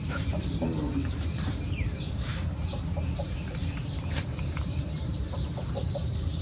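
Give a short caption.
Backyard chickens clucking.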